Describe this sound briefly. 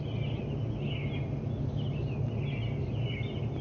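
Birds chirping continuously over a steady low rumble.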